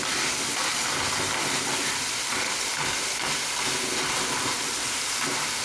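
Telur gabus dough sticks deep-frying in hot oil, a steady sizzle dotted with small crackles, as a spatula stirs and turns them in the pan. The sticks are nearly done and ready to lift out of the oil.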